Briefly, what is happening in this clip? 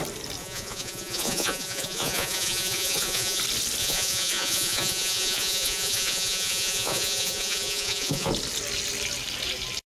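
Chicken pieces sizzling in hot oil in a wok, with sharp clicks and scrapes of a metal spatula against the pan as they are stirred.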